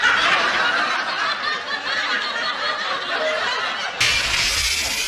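Laughter: chuckling and snickering.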